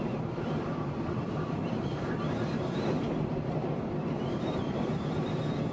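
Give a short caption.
Steady road and wind noise inside a moving car's cabin at highway speed in strong wind, with a faint high whistle that wavers up and down in pitch.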